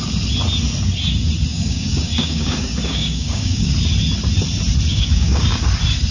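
Soft rustling and gritty crumbling as hands rub and press lumps of damp homemade potato starch on paper, with faint scattered ticks. A low uneven rumble runs underneath.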